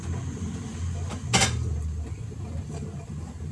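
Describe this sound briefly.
Kitchen handling noises at a gas stove: a knock.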